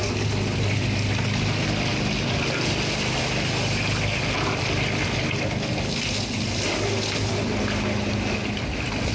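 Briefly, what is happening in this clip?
A steady low mechanical hum, with a noisy rush of hose water through the gutter and downspout over it and a few knocks.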